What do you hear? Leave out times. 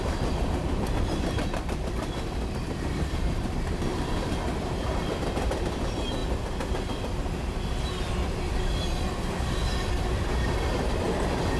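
Freight train of covered hopper cars and boxcars rolling past close by: a steady rumble of steel wheels on rail.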